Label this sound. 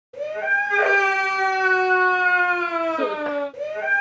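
crying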